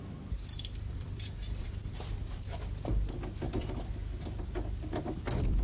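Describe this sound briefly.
Keys jangling and scraping at a door lock, with small clicks as the key is worked.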